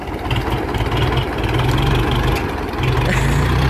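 Universal U650 tractor's diesel engine working under load as the tractor strains against a cable hitched to a tree stump, the revs surging up and easing back several times.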